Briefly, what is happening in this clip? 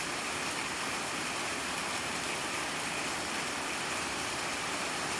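Heavy rain falling steadily on a sheet-metal roof overhead and splashing on a flooded concrete yard, an even, unbroken hiss.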